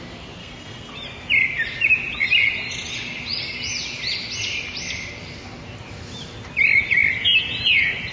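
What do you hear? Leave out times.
Birds chirping in repeated bursts of quick, high notes over steady outdoor background noise.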